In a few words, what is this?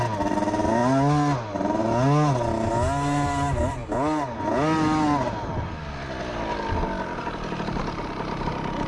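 dirt bike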